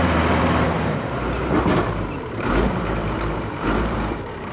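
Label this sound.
skidder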